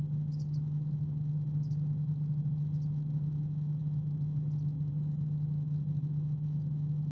Soundscapes > Other
A recording of an air conditioning unit from outside, Close up.
air, conditioning, hum, machine, mechanical, noise, outdoor